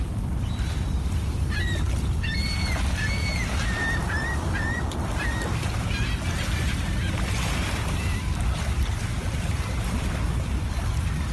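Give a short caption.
Gulls calling on and off.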